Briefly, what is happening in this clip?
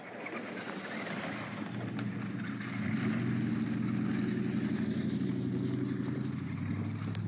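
Electric Traxxas 1/16 Slash 4x4 RC truck driving over gravel.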